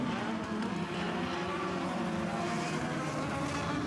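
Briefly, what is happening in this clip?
Several race car engines running hard at once on a dirt oval, their pitches rising and falling as the cars lap and change throttle.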